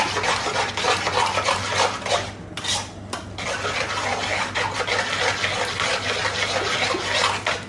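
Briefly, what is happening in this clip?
A spice marinade being stirred in a steel cooking pot.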